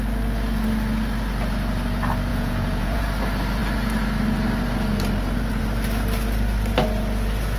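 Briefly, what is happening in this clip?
Komatsu PC45 mini excavator's diesel engine running steadily while it digs wet mud.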